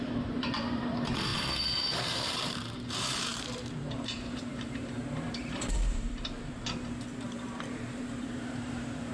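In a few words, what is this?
cordless ratchet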